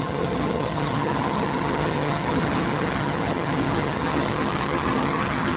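East Midlands Railway Class 170 Turbostar diesel multiple unit passing close by over the level crossing: its underfloor diesel engines run and its wheels rumble steadily on the rails. A steady tone heard at first fades out about two and a half seconds in.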